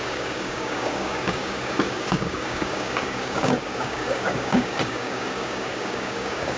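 Spider monkey gnawing at the nuts on a plastic knob from a battery top: a run of sharp clicks of teeth on plastic, about half a dozen spread over a few seconds, the loudest near the middle, over a steady background hiss.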